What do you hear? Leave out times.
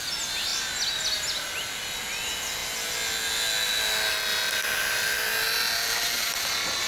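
HobbyZone Champ RC airplane's small electric motor and propeller whining in flight.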